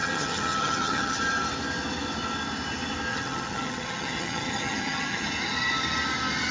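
Kubota rice combine harvesters running steadily, their diesel engines rumbling under a steady high mechanical whine from the cutting and threshing gear, as they labour through soft mud where one of them is bogged down.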